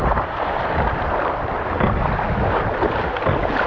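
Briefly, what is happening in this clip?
Sea water washing and splashing around a sea kayak and against the shore rocks, with wind rumbling on the microphone.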